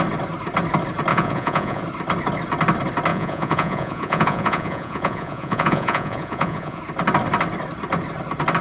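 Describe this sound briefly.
Shantui SD16 bulldozer's diesel engine running unevenly just after a hard start in frost.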